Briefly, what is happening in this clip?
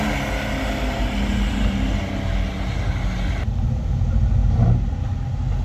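A classic car driving past.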